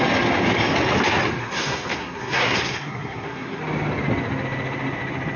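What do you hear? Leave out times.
Natural-gas-powered automated side-loader garbage truck running while its hydraulic arm lifts a wheeled trash cart and tips it into the hopper: repeated knocks and clatter as the cart is shaken and banged against the truck, over the steady engine drone.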